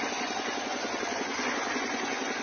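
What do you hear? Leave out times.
Circular saw ripping a log lengthwise into planks, driven by a horizontal single-cylinder diesel engine running steadily at working speed.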